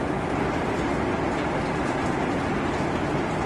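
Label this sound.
background noise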